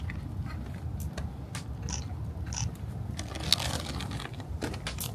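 Irregular faint crinkling of a plastic turkey wrapper and soft squishing as chicken rice is pushed by hand into the cavity of a raw turkey, with scattered small clicks.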